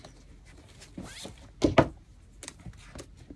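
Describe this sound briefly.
Wired ribbon bow being handled, rustling and crinkling, with scattered light clicks and knocks.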